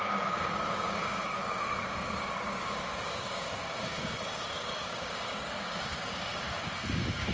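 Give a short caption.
Jet aircraft engines.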